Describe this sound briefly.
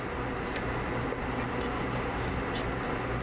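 Steady hum of a commercial kitchen exhaust hood fan, with a few faint clicks as a spoon stirs lentils and spinach in a stockpot.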